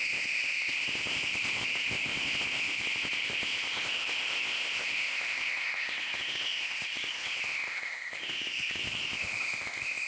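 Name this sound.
fireworks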